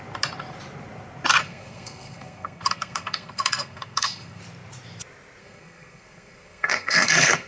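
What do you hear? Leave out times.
Small metal hardware being tightened on a bearing fixture: scattered clicks and taps of a wrench and nuts.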